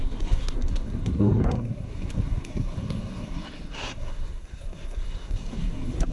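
Mountain bike descending a dirt singletrack: wind buffeting the action camera's microphone as a steady rumble, with tyre noise and many sharp rattling clicks from the bike over bumps.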